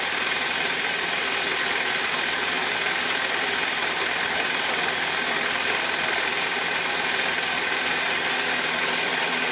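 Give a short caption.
Bell & Howell Filmo Picture Master 8mm projector running film: a steady whir of its motor and film transport, with a slight extra noise from the newly rubbered idler wheel, which the owner thinks is a little out of round.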